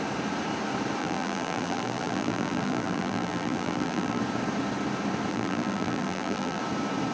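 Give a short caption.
Metal lathe running steadily, its chuck spinning while a cutting tool turns the bearing seat on a weld-built-up front stub axle to size.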